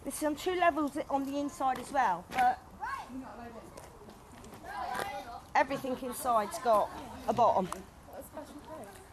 Efford Walk One: Efford Fort - Efford Fort
Plymouth, UK, 9 October 2010, 17:54